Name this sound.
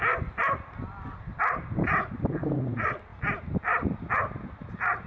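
dog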